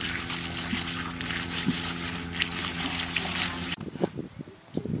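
Water trickling over stone, with a steady low hum under it, cutting off abruptly about four seconds in; after that only quieter outdoor sounds with a few short soft knocks.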